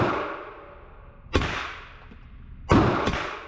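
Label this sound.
rifle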